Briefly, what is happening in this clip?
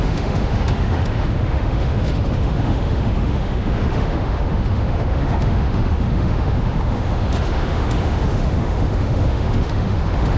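Steady rumble of a 4x4 driving on a gravel track, its tyre and running noise mixed with wind on the microphone, and scattered sharp clicks throughout.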